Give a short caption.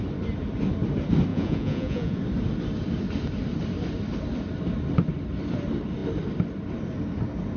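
Subway train running over a steel bridge, heard from inside the car: a steady, dense rumble of wheels on rail with scattered clicks and clacks.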